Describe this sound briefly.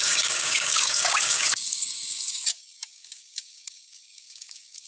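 Kitchen tap running into a stainless-steel sink, water splashing over pike pieces being rinsed by hand.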